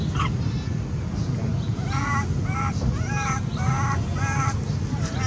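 Baby macaque crying: a run of short, high-pitched screeching cries, about two a second from about one and a half seconds in. These are an infant's distress calls.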